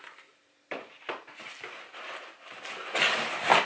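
Cardboard and paper packaging rustling and scraping as parcels and flat cardboard are pulled out of a cardboard shipping box, the rustling loudest near the end.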